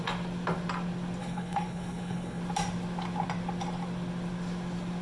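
A few scattered light clicks and clinks as a stand mixer's wire balloon whisk is handled against its stainless steel bowl of stiffly beaten egg whites, over a steady low hum.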